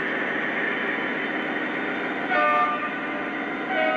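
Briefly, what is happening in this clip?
Lionel model diesel locomotives, led by a Union Pacific ES44AC, running past with a steady rumble of wheels on the track and the engine sound from their onboard sound systems.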